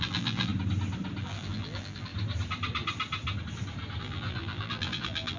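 Frogs calling in a swamp: bouts of rapid pulsed, rattling calls about a second long, repeating every two to three seconds.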